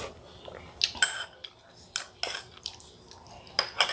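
Metal spoon clinking and scraping against a small ceramic soup bowl while eating, about half a dozen short, sharp clinks at irregular intervals, the loudest a little over a second in.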